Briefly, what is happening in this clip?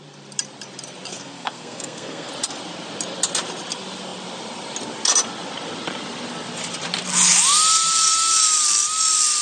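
Scattered metallic clicks and knocks over a rising hiss.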